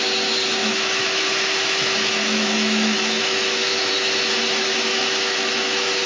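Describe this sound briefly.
Corded handheld right-angle grinder running steadily, its cylindrical sanding head working along the sink cutout edge of a concrete countertop.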